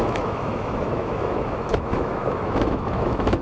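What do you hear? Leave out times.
Steady rushing wind and tyre rolling noise from a small vehicle moving at about 15 mph, heard through a plastic sandwich bag covering the camera's microphone, with a few light taps.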